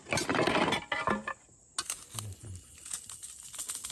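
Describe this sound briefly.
A metal rod and trowel scrape and clink against stone slabs and earth as the slabs are levered off a covered pit oven.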